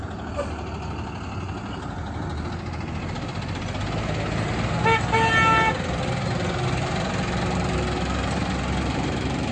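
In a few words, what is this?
truck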